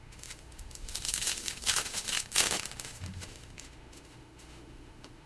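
Foil trading-card pack wrapper crinkling and tearing as it is opened, loudest between about a half and two and a half seconds in, followed by a few faint clicks.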